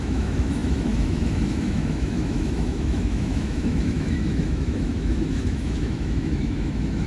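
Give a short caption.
Freight train of covered hoppers and tank cars rolling past, the cars' wheels on the rails making a steady, deep rolling noise.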